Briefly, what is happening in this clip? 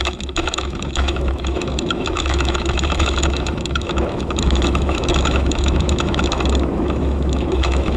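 Mountain bike on a dirt trail, heard through a handlebar-mounted GoPro: a steady clatter of small rattles and ticks from the bike over the bumps and tyres rolling on dirt, over a low wind rumble.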